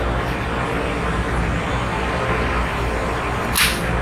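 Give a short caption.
Steel knife blade stroked by hand across a wet whetstone: soft, faint scraping strokes over a steady background hum.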